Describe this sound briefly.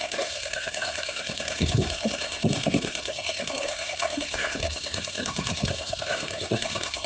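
An engine running steadily with a fast, even clatter, with a few dull knocks as fish are laid down on the wooden deck.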